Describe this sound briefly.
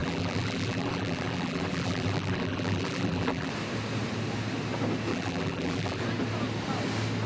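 A motor fishing boat running at speed: a steady engine drone under the rush of water along the hull and wind buffeting the microphone.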